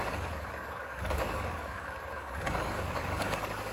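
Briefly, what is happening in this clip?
Yamaha Grand Filano scooter's single-cylinder engine running, its speed rising and falling a few times, with a knocking 'tak-tak' from the CVT belt-drive cover. The mechanic takes the noise for damage inside the belt cover, the same fault that makes the scooter jerk when pulling away.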